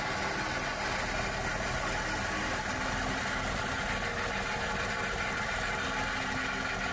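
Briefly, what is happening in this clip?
Engine of working machinery running steadily with an even mechanical noise and no changes in speed.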